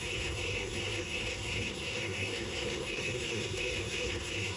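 CNC lathe running through a cut: a steady machine hum with a few held tones and a fast, even pulsing over the top.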